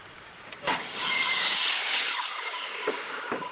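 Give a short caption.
Table saw running with a steady hum while its blade cuts wooden boards fed on a sled, in three long cuts with short pauses between them.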